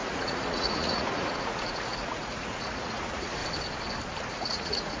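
Choppy sea water rushing and washing along a concrete sea wall: a steady rushing noise.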